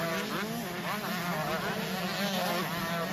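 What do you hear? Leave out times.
A pack of 125cc two-stroke motocross bikes racing past, many engines revving up and down at once in overlapping, constantly changing whines over a steady low hum.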